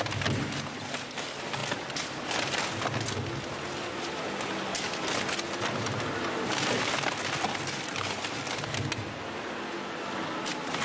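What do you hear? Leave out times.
Grupo SPR RS 85 rotary shear shredder tearing and crushing paper and cardboard tubes between its toothed cutter shafts. It is a dense, continuous crackling and ripping full of sharp snaps, over the steady hum of the machine.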